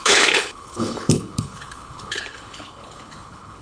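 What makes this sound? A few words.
toy bricks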